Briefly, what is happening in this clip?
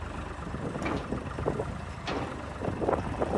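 John Deere 250 skid steer's diesel engine running as the machine drives and maneuvers, with many short knocks and clatters.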